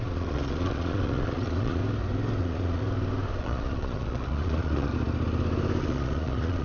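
Yamaha Ténéré 700's parallel-twin engine running at a steady speed while the bike is ridden, its note shifting briefly about halfway through before settling again.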